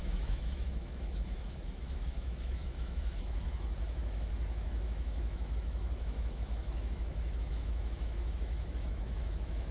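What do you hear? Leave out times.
Ford Tri-Motor's radial engines running on the ground, heard from inside the cabin as a loud, steady, low drone.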